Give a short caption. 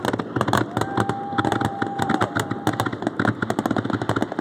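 Fireworks finale barrage.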